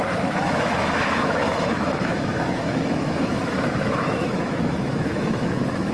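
HM Coastguard Sikorsky S-92 search-and-rescue helicopter flying low overhead, its rotors giving a steady, rapid chop.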